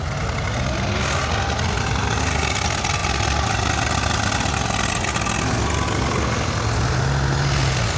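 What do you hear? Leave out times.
Diesel tractor engines running under load as they drag land-levelling scrapers through sandy soil, the engine note rising and falling.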